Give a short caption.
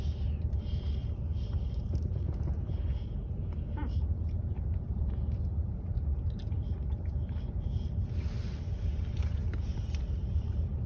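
A person biting into and chewing a McDonald's McRib sandwich, the chewing faint over a steady low rumble inside a car's cabin.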